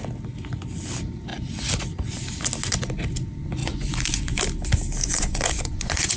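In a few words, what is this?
card pack wrapper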